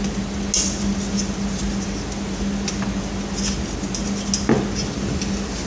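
Sharp clicks and light ticking of plastic and metal parts being handled and pried while a CRT computer monitor is dismantled by hand, the two loudest clicks about half a second in and about four and a half seconds in. A steady low hum runs underneath.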